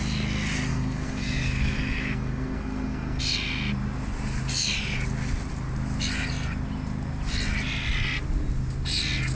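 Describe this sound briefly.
Juvenile European starling giving its harsh baby squawk, short rasping calls repeated at irregular intervals. A steady low hum runs underneath.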